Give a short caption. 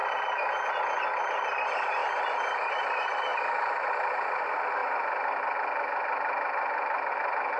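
Sound decoder in an OO gauge GWR AEC railcar model playing its diesel engine sound through the model's small speaker.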